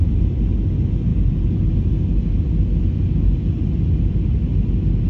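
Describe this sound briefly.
Steady cabin noise of a jet airliner in flight, the even rumble of engines and airflow heard from inside the cabin, with a faint steady hum over it.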